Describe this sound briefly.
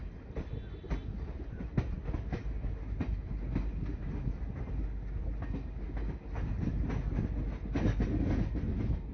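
Train wheels clattering irregularly over rail joints and points, over the steady rumble of the moving train, heard from aboard a passenger coach.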